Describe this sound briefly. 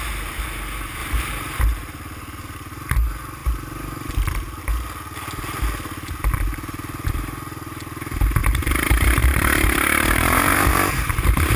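350X ATV engine running under way, with steady low exhaust pulses.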